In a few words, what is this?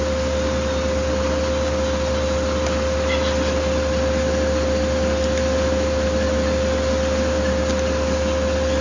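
electrical tone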